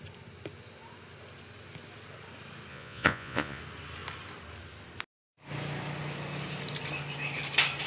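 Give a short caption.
A kitchen knife peeling a carrot.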